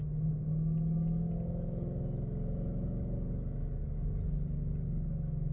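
2017 Ford Mustang GT's 5.0-litre V8 running at a steady cruise with road noise, a constant low drone. The engine note wavers slightly in pitch around the middle.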